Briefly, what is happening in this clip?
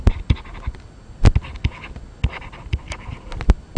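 Irregular clicks and taps of a pen stylus writing on a tablet, with soft scratchy strokes in between and a few louder knocks, close to the microphone.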